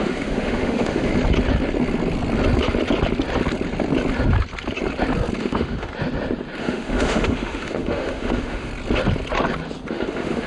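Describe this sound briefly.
Mountain bike riding down a dirt trail: a steady rush of tyres on dirt and rushing air.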